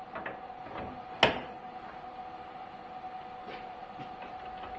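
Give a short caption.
Metal-on-metal clanks from a tool holder being swapped onto a lathe's quick-change tool post.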